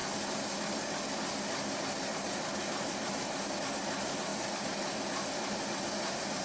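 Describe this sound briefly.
Broad-gauge diesel locomotive engines running steadily, a continuous engine hum with hiss on top, as a diesel-hauled passenger train pulls slowly into the station beside a standing train whose locomotive is idling.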